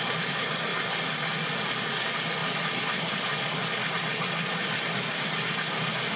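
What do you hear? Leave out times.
Water from a garden-hose spray nozzle pouring steadily into a top-load washer's tub as it fills.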